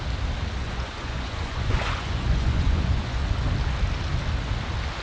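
Wind buffeting the microphone: an uneven low rumble under a steady rushing hiss, with a short louder rush about two seconds in.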